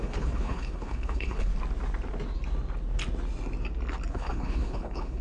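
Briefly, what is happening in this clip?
Close-miked chewing of a mouthful of pizza.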